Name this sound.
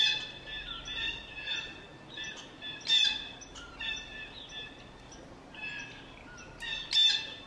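bird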